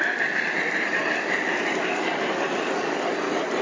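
O gauge model trains running on the layout's track: a steady rolling rumble of wheels on rail with a high whine over it.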